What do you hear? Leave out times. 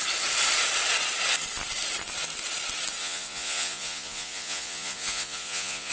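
Passata tomato sauce going into a hot pan of browned onion and garlic in olive oil: a loud sizzle that slowly dies down as the sauce settles, with a few clicks.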